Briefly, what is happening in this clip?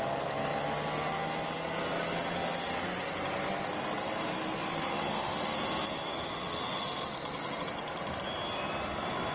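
Classic two-stroke mopeds riding past one after another, their engines whining up in pitch as they accelerate away.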